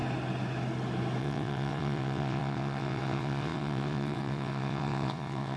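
Electric wall-mounted hand dryer running: a steady rush of air over a low motor hum.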